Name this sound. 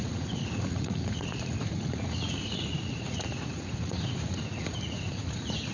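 animal call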